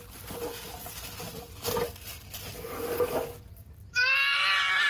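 A toddler's high, whining cry of protest: one loud held wail of about a second near the end, after faint shuffling and a couple of soft knocks.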